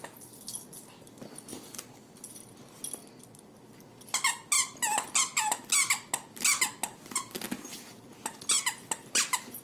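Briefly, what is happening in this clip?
Plush squeaky dog toy squeaking again and again as a Chihuahua bites and chews it.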